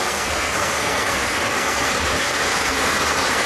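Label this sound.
stream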